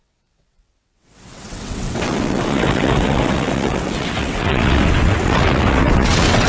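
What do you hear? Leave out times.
A single shot from a .22 rimfire rifle firing subsonic ammunition, sharp and short.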